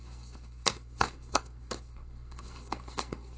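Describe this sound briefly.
A deck of tarot cards being shuffled and handled by hand, giving a run of short, sharp, irregular snaps and taps.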